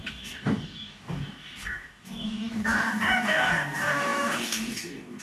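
A rooster crowing once, a long pitched call starting about two seconds in and lasting some two seconds. Before it come two sharp knocks.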